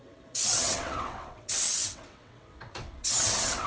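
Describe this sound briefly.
Aerosol spray paint can sprayed in five short hissing bursts, each cutting in sharply and trailing off.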